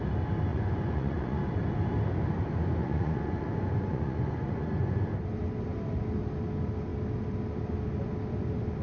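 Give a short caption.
Boeing 787 cabin noise on descent.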